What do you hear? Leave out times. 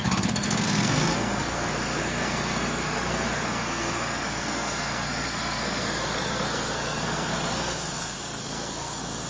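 Homemade band sawmill's gasoline engine running steadily.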